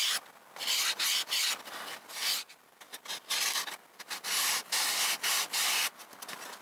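Sandpaper wrapped around a fingertip sanding a foam model-aircraft airframe: quick back-and-forth strokes in runs, with a short pause midway, stopping about a second before the end.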